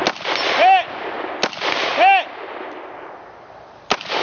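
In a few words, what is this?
rifle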